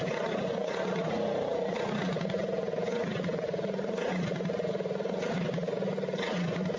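Motorcycle engine running loudly and steadily through a homemade exhaust pipe made from a can, with a fast, even exhaust pulse.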